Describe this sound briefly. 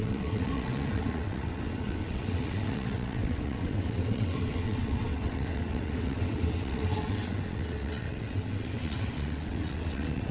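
Double-stack intermodal freight train's well cars rolling past, with a steady rumble of wheels on rail.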